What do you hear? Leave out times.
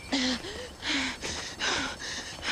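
A young woman's heavy, gasping breathing.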